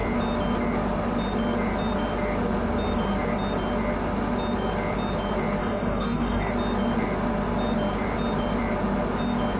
This factory is using biogas in aim to produce energy. Gas comes from the biggest dump of Belgium. Recording of an installation set in alarm, because of a boiler shutdown.
Mont-Saint-Guibert, Belgium, 2 October